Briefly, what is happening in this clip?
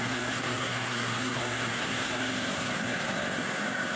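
Small Kubota tractor's diesel engine running steadily as it pulls a rotary tiller through paddy mud.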